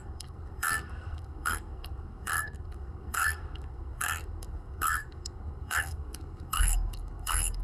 Sound effects > Objects / House appliances
TOONBoing-Blue Snowball Microphone, CU Jaw Harp Boinks, Comical Water Drips Nicholas Judy TDC
Jews harp boinks. Comical water drips.